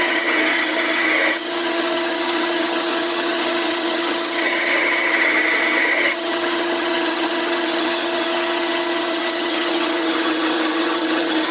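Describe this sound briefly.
Belt sander running steadily with a constant hum, as a CPM 154 stainless steel knife blank is pressed against the belt to grind its profile. The grinding of steel on the belt comes and goes in several passes.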